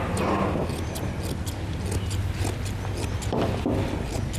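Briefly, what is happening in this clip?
Grooming shears snipping a Shih Tzu's coat: faint, irregular snips and clicks.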